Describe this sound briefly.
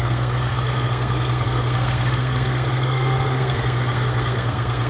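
Snowmobile engine running steadily at low speed while towing snow tubes.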